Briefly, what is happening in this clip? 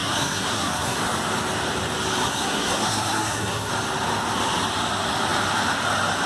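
Steady highway traffic noise: a continuous rush of tyres and engines from passing cars, trucks and motorcycles, with engine hums coming and going as single vehicles pass.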